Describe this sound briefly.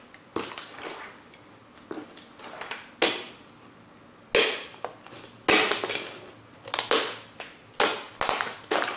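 Sneakers stomping on and crushing the broken pieces of model train houses: a rapid series of sharp cracks and crunches.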